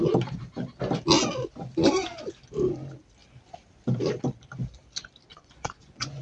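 Piglets grunting and squealing in short, irregular bursts, with a brief lull about three and a half seconds in.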